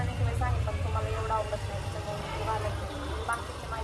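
A woman speaking in Marathi over a steady low rumble, with one brief sharp click about three and a half seconds in.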